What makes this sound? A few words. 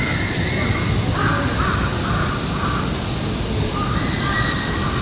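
crow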